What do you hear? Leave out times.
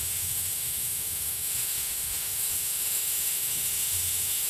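Bacon sizzling on a smoker's steel flat-top griddle: a steady high frying hiss, with scattered light clicks and knocks as tongs work the strips against the metal.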